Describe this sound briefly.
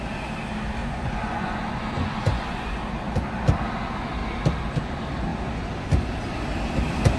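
Steady low rumble of motor vehicles, with a few short soft knocks.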